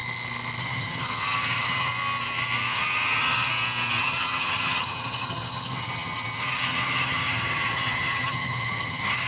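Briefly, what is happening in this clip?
A small electric rotary tool running with a steady high whine as a red grinding disc works the enamel of a cloisonné earring. Its pitch dips and wavers slightly as the piece is pressed against the disc and eased off.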